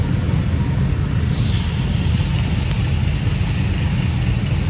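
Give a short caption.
Steady low rumbling noise, with a few faint high chirps.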